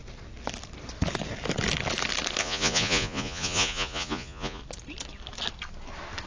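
Close, irregular crackling and rustling, many sharp crackles in quick uneven succession, thickest in the first half and thinning out towards the end.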